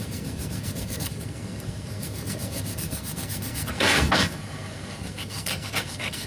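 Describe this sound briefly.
Small plastic model-kit parts being cleaned up by hand: faint, quick rubbing strokes.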